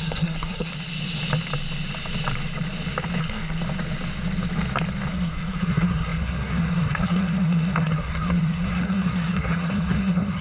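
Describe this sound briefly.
Flying inflatable boat's engine and pusher propeller running steadily at speed as the boat skims the water.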